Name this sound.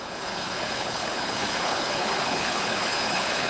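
electric arc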